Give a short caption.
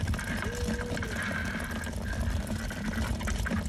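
Water running and trickling steadily over a low rumble, with a few light clicks.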